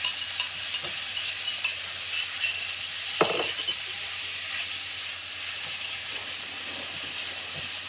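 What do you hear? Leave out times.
Chicken breast strips sizzling steadily in a hot frying pan as they are sealed.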